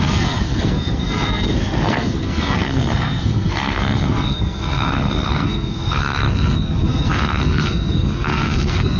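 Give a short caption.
A radio-controlled model helicopter flying aerobatic set manoeuvres: a steady high whine from its drive, with the rotor sound swelling and fading over and over as the model turns and changes attitude.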